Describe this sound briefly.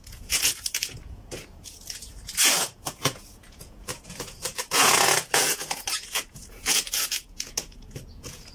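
Packing tape ripped off the roll and pressed onto a cardboard box, and a knife sawing through the box's cardboard to cut an opening, in a long run of irregular ripping and scraping noises, some drawn out and some short.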